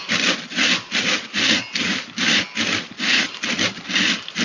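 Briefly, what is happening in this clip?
Hand crosscut saw cutting through a fallen log.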